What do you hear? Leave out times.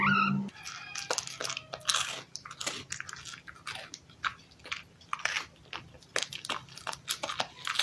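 A dog eating small treat cubes from a plastic bowl, chewing with many irregular sharp crunches.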